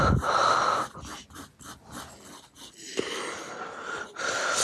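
Graphite pencil scratching across lined notebook paper in a run of short and longer drawing strokes.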